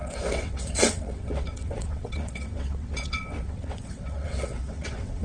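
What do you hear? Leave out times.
Close-miked chewing of noodles and kimchi, with small clicks of utensils against dishes.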